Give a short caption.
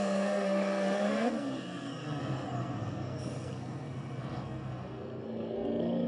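Turbocharged diesel pickup engines at full throttle pulling a truck-pull sled.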